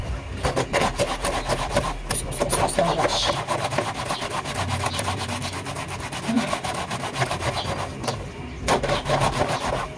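Wet cloth being scrubbed hard against a sink counter by hand in quick, repeated rubbing strokes: laundry being hand-washed. One sharper, louder knock comes about nine seconds in.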